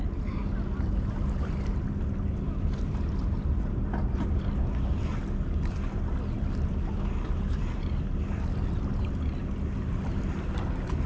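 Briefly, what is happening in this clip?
Steady low drone of a distant engine with a constant hum, over light water and wind noise, with small scattered ticks.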